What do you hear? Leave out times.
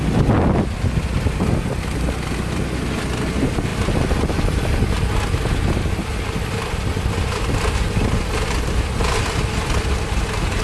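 Small motorbike engine running steadily under way, with road and wind noise on the microphone.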